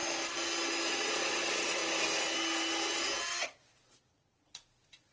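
Power drill boring a pilot hole into a painted wooden door frame, running at a steady speed for about four seconds and then stopping. Two small clicks follow.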